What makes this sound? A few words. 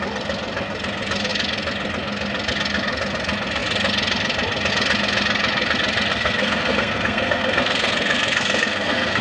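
diesel locomotive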